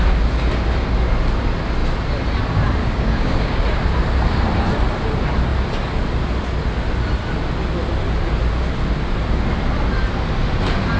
Walking on the streets, Traffic Sound, In the corner of the road, Bakery shop